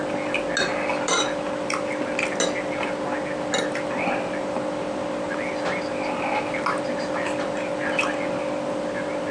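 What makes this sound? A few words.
fork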